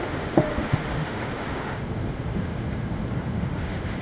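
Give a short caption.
A stream running.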